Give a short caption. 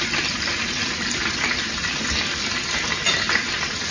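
Deer steak sizzling in hot oil in a nonstick frying pan: a steady hiss.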